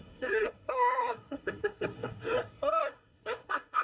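Adults laughing hard and shrieking in a string of high cries that rise and fall, with one held squeal about a second in and short breathless whoops near the end.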